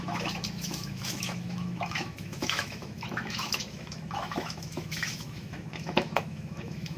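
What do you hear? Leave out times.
Water splashing and dripping in short, irregular splashes as a muddy foam filter sponge is squeezed out and rinsed by hand in a small plastic water dipper.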